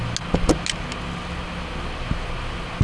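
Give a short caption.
A few computer mouse clicks and keyboard taps over a steady low hum.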